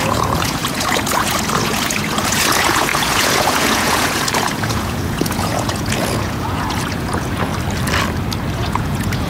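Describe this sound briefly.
River water splashing and lapping around a bamboo raft as a pole is worked in the water, with a few sharp knocks now and then.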